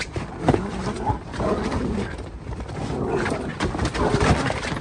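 A Border Collie puppy and a Jack Russell puppy play-fighting, with repeated short growly vocal sounds over scuffling and clicking of paws.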